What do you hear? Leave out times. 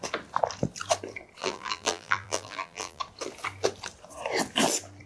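Close-miked eating sounds of cockle bibimbap and beef-and-radish soup: wet chewing with many quick, irregular mouth clicks and smacks.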